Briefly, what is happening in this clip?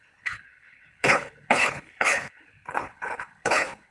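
A utensil scraping and clinking against a wok while onion rings are stirred in a thick soy-sugar sauce.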